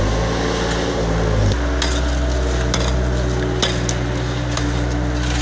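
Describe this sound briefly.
A skid-steer loader's engine running steadily.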